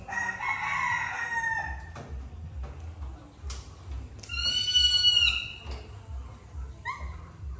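Rooster crowing twice: a first crow in the opening two seconds, then a louder one held for over a second that droops at the end. Near the end there is a short rising call.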